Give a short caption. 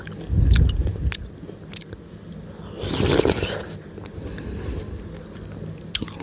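Close-up eating of spicy soupy Maggi instant noodles.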